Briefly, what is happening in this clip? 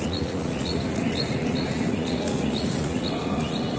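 Outdoor ambience.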